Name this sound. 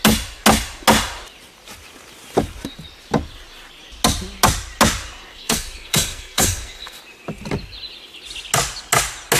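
axe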